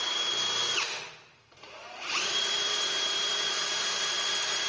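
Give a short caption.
Ryobi cordless drill turning a screw in a door panel, in three runs.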